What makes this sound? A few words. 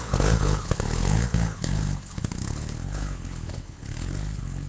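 motorcycle engine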